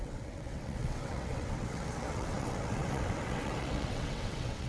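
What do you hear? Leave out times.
Ocean surf breaking, with wind buffeting the microphone in a heavy, fluttering low rumble.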